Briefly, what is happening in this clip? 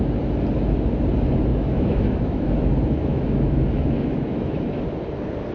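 Wind buffeting the microphone outdoors: a loud, steady low rumble with a faint hum underneath.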